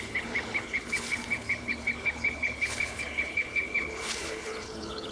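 A bird calling a rapid run of about two dozen short whistled notes, about five a second, creeping slightly up in pitch and stopping about four seconds in.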